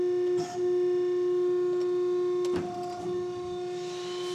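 Press brake running with a steady, loud mechanical hum, with two short clicks as the ram is jogged in slow manual mode to bend a stainless steel bracket a little further against its spring-back. A hiss builds near the end.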